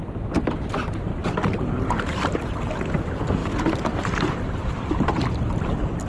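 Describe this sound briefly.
Wind buffeting the microphone and water slapping against the hull of a Sea-Doo FishPro jet ski, with scattered short knocks and handling noises as a small snook is brought alongside and grabbed by hand.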